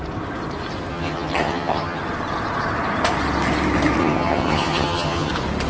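A thrown baseball smacking once into a leather glove, a sharp pop a little over a second in, with a fainter knock just after. A steady open-air background hiss grows a little louder from about halfway.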